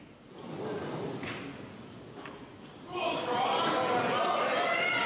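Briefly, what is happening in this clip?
A snooker shot: the cue tip's sharp click on the cue ball.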